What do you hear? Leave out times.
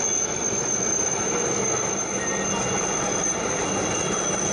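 Formation of military helicopters flying overhead: a steady whir of engines and rotors with a high, steady turbine whine.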